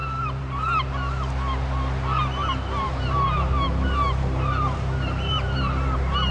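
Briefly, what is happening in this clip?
A flock of geese honking, many short calls overlapping and growing steadily louder.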